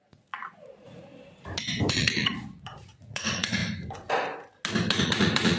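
Several short bursts of metallic clinks and knocks as metal parts are handled and tapped against a steel frame.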